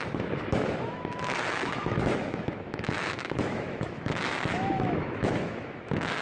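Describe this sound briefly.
Aerial fireworks bursting overhead.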